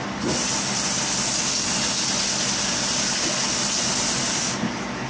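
Aerosol spray can hissing steadily for about four seconds, starting just after a small click and cutting off sharply.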